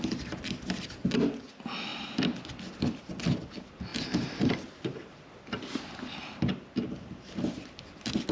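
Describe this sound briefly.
Hand tools and wires being worked in an electrical outlet box: irregular clicks, taps and rustling.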